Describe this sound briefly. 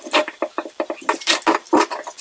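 Fixed-blade knife splitting and shaving a chunk of fatwood: a faint run of short wood cracks and knife scrapes.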